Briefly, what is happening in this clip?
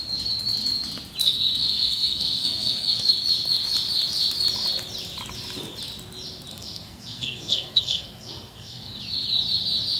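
A group of ducklings peeping: a dense stream of rapid, high-pitched peeps that grows louder and softer in stretches.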